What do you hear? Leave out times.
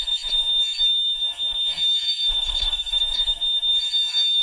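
Disposable mask machine running: a steady high-pitched whine with a faint repeating low pulse underneath.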